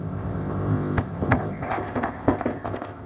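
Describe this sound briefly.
Cabin sound inside a JR 201-series electric train's MoHa 200 motor car: a steady low hum with frequent clicks and knocks over a constant noise.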